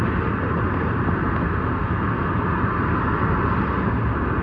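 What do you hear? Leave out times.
Steady, unchanging road and engine noise of a moving vehicle.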